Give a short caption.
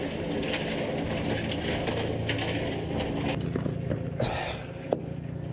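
Cement mixer running with a steady motor hum.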